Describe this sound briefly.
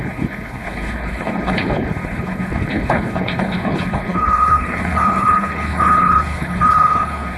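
Heavy diesel engines of a wheel loader and dump truck running.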